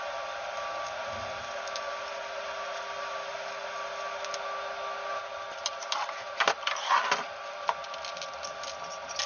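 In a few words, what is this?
metal clanking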